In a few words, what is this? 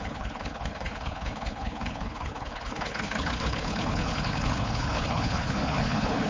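tractor engine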